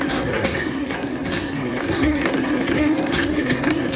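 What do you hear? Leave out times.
Several antique hit-and-miss gas engines running at once: irregular sharp firing pops and mechanical clatter over a steady drone.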